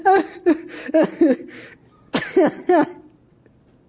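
A young man coughing in two short fits, several hacking bursts each, choking on a bite of sandwich whose dry seasoning burns.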